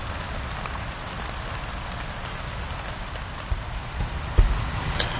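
Steady patter of light rain, an even hiss with a low rumble beneath it. A couple of brief dull thumps come near the end, the louder one about four and a half seconds in.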